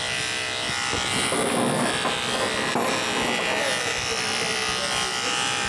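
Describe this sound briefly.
Electric dog grooming clippers running with a steady buzz.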